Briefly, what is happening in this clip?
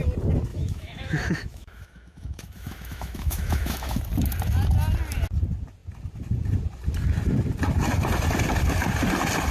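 A cantering horse's hoofbeats on grass, with wind rumbling on the microphone and brief bits of voice.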